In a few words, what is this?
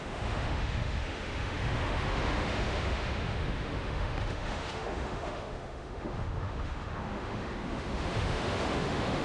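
surf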